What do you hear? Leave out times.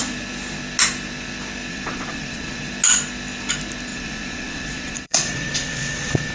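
Scattered sharp clicks and taps of a metal spoon, eggs and a plastic mixing bowl being handled as eggs are cracked into a bowl of flour.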